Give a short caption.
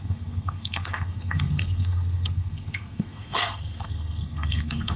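Piglet drinking milk from a steel bowl: irregular wet slurps and smacking clicks, with a few louder smacks.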